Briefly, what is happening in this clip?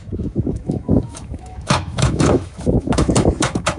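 A freshly landed fish flapping on a fiberglass boat deck.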